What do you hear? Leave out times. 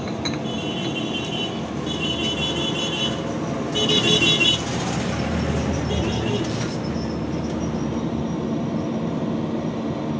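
Steady background rumble like passing road traffic.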